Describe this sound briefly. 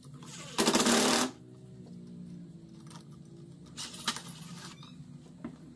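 Cordless drill/driver running the screw of a stainless worm-drive hose clamp tight around an angle grinder's body, in two short bursts.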